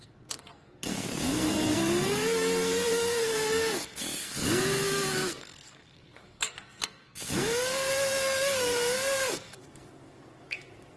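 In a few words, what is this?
die grinder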